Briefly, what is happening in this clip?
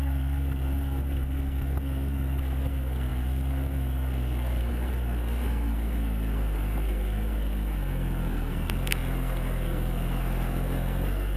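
John Deere Gator 855D's three-cylinder diesel engine running as the utility vehicle drives off-road, its pitch rising and falling with the throttle.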